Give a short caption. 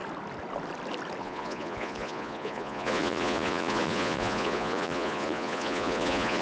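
Deschutes River water rushing past.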